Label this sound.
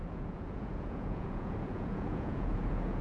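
ambient noise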